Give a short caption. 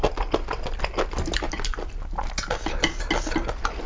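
Close-miked eating: wet slurping and chewing of fish in broth, with wooden chopsticks clicking and scraping against a ceramic bowl.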